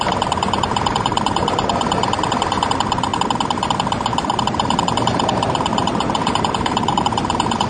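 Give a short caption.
Stalker lidar speed gun sounding a rapid, evenly pulsed tone while its trigger is held. It keeps up the tone while the gun fails to lock on, its display reading error E04: the laser jammer is defeating it.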